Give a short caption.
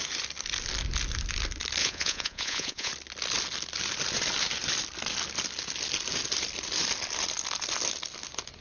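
Clear plastic wrapping crinkling and tearing as it is pulled off a toy sword by hand, a dense run of small crackles.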